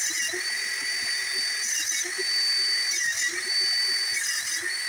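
High-pitched whine of a small high-speed motor running steadily, with a slight dip in pitch roughly every second and a half. It cuts off suddenly near the end.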